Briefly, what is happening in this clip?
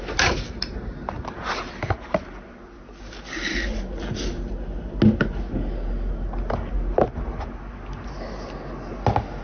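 Handling noises on a wooden desk.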